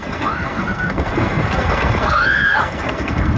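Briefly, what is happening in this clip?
American Eagle wooden roller coaster in motion: loud wind noise and track rumble on a phone microphone.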